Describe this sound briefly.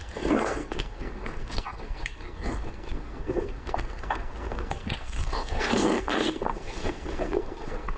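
Close-miked chewing of soft, glazed red-braised pork belly: a continuous run of wet mouth clicks and smacks.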